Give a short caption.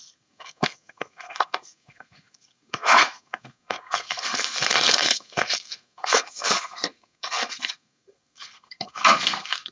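Hands tearing open the wrapping of a 2011 Gold Standard football card box and handling the cards inside. The sound is a string of short, irregular tearing, crinkling and rustling noises.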